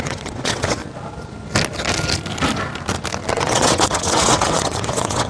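Thin plastic fish bag crinkling as it is handled, with a brief lull about a second in and a sharp click just before two seconds.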